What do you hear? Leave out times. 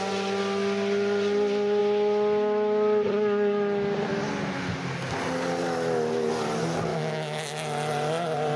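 Race car engines at speed, one car after another, each rising in pitch under acceleration and falling back at gear changes and braking.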